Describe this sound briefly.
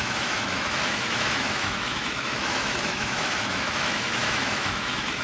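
Many press photographers' camera shutters clicking rapidly and overlapping into a steady, dense clatter.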